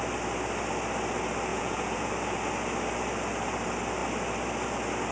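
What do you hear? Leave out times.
Light piston aircraft's engine and propeller droning steadily, heard inside the cockpit on final approach.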